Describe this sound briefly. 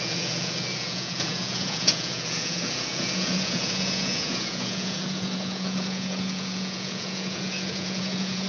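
Vehicle engine humming steadily under road and tyre noise, heard from inside the cabin while driving.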